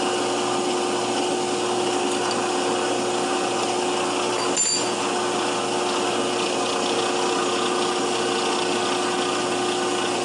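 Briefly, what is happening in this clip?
Small metal lathe running steadily, its motor and spindle giving a constant hum with a whine, while a chamfering tool is brought to the bronze bar stock.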